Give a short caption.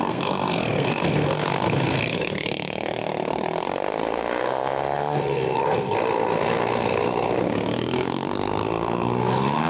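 Motorcycle engines revving and passing, their pitch swinging up and down as the throttle is opened and closed.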